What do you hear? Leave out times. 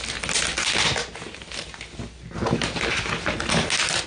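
Brown kraft paper wrapping being torn and crumpled off a cardboard box, in irregular rustling, ripping bursts.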